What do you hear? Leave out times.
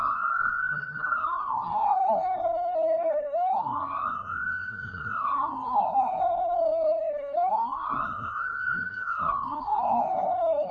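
Police patrol car's siren wailing.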